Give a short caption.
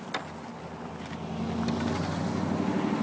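A motor vehicle accelerating along the road, its engine note rising in pitch and growing louder.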